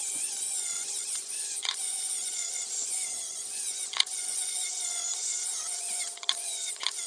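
A small power tool running with a steady, wavering high whine, broken by four sharp clicks.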